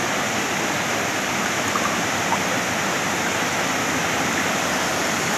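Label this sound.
floodwater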